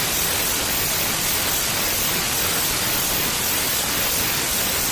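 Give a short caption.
Trim-router spindle of a homemade CNC router running at high speed, its 2 mm straight bit engraving a pocket into a foam sheet. It makes a loud, steady hiss.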